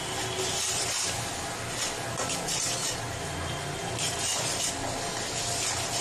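A metal spoon scraping and clinking against a metal karahi in short strokes as spices are stirred in hot oil.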